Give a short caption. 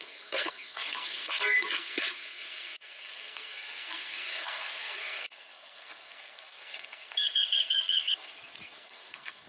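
Boiled goat brain frying in a pan with spices.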